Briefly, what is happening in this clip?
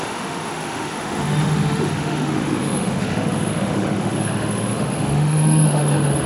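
Aston Martin DBX prototype's engine driving off slowly in city traffic.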